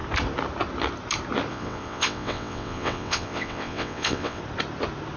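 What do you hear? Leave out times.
Close-up chewing of a bite of crisp raw cucumber.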